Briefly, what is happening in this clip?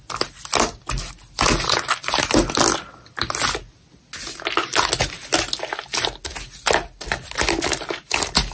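Soft clay being kneaded, squeezed and pressed flat by hand, giving irregular sticky clicks, crackles and soft thuds.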